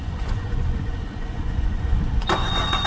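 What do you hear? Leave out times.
Twin Suzuki four-stroke outboard motors running steadily at low speed.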